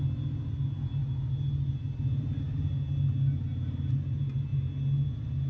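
Steady low mechanical rumble of a running engine or motor, with a thin steady high whine above it and a couple of light clicks about three and a half seconds in.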